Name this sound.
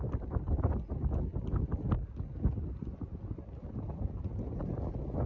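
wind noise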